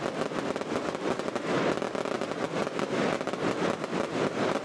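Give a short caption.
Daylight fireworks display.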